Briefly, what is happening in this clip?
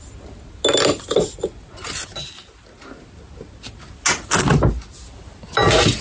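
Irregular clunks, clinks and scrapes of steel parts being handled on a hand arbor press as a stub axle with a new wheel bearing is set up for pressing.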